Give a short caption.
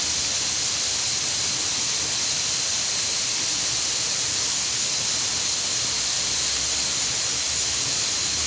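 Steady, high-pitched insect chorus, cicadas or crickets of the surrounding tropical undergrowth, droning without a break.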